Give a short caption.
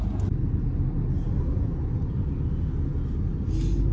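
Car in motion on a highway, heard from inside the cabin.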